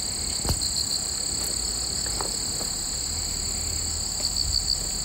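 Insects singing: two steady, high-pitched trills, with a short run of about four quick chirps about four seconds in. A single light click just under half a second in.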